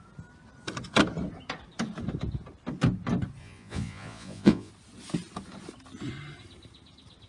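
A Chevrolet Express van's door being opened with a clunk, then a run of knocks and clatters over several seconds.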